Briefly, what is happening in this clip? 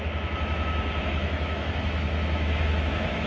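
A coal train's lead Pacific National 82 class diesel-electric locomotives, EMD two-stroke diesels, approaching and starting to pass. Their engines make a steady low drone, and the engine and wheel-on-rail rumble grow steadily louder as the train comes closer.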